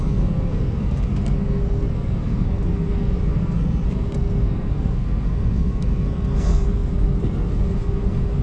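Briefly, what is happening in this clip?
Airliner cabin noise during taxi, heard from a window seat: the jet engines' steady low rumble with a constant mid-pitched drone running through it.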